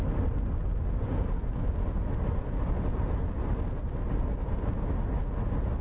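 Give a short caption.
Steady road and wind noise inside a Mercedes-Benz car's cabin while driving at speed, a loud, dense rumble heaviest in the lows.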